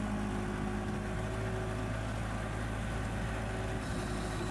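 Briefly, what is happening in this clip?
Case 1845C skid steer loader's diesel engine running steadily under working load, its pitch shifting as the machine drives and digs with the bucket.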